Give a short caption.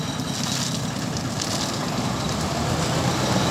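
Diesel engines running.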